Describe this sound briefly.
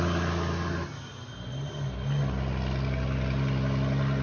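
Cummins ISX diesel in an International ProStar truck running under load while driving.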